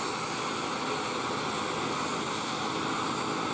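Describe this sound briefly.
An ATR 72-600's twin turboprop engines running as the airliner taxis and turns, a steady propeller drone.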